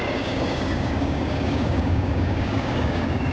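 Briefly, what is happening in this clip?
Double-stack intermodal well cars of a freight train rolling past close by: a steady noise of steel wheels on the rails, with a faint high wheel squeal running through it.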